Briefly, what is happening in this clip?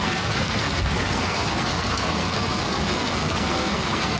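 A river flowing: a steady rush of water.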